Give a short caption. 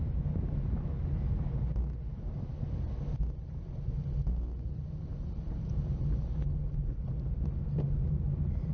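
Wind buffeting the microphone of an action camera on a road bike racing at speed in a pack: a loud, steady low rumble.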